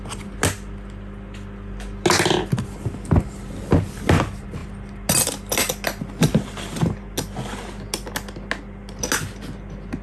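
A string of sharp clicks and knocks from a DeWalt hard plastic tool case being unsealed and opened: pliers snip the cable-tie seal, then the latches and lid clack as the case is opened.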